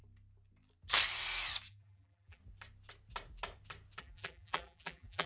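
A cordless impact driver rattles briefly on a bolt of a Honda TRX250R engine's water pump cover. Then a dead-blow hammer taps the engine cases about fifteen times, roughly four a second, to break the cover loose.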